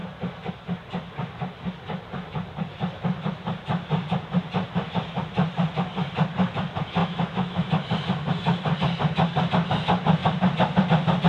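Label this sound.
steam locomotive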